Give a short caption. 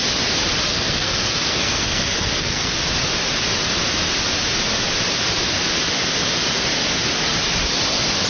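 Steady rushing water noise from a lazy river, picked up by a camera held at the water's surface.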